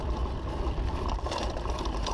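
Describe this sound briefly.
Mountain bike riding a dirt and gravel forest road: wind buffeting the microphone as a steady low rumble, tyres crunching over the surface, and irregular rattles and knocks from the bike over bumps.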